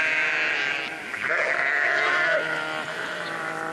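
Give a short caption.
A flock of sheep and lambs bleating at feeding time, many overlapping calls one after another, the hungry flock crowding to the feed troughs.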